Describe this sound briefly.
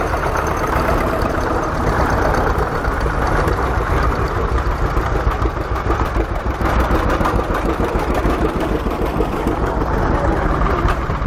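Vintage tractor engines running as a line of old tractors drives slowly past, the nearest an early John Deere two-cylinder tractor. The engine sound is steady and rhythmic throughout.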